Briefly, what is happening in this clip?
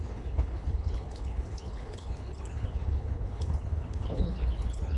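Small birds chirping on and off over a steady low rumble, with a few faint clicks.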